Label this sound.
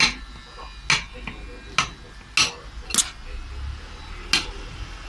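knife on plate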